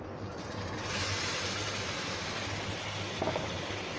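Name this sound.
frying food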